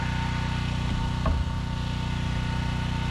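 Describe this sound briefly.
Steady machine hum with a pulsing low drone, like a small engine running without change. A few light knocks.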